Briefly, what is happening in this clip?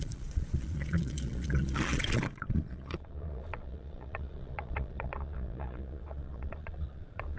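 Muffled underwater rumble of moving water with many crackling clicks, heard from a camera held underwater.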